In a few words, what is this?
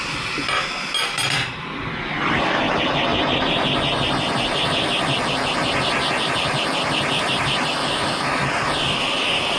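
gas torch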